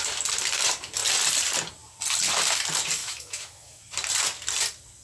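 Aluminium foil crinkling and rustling as hands open out and handle a foil parcel, in several spells with short pauses between, the longest at the start.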